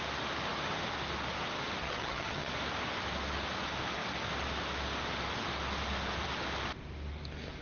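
Heavy rain falling, a steady hiss that cuts off about seven seconds in. A single sharp click follows just before the end.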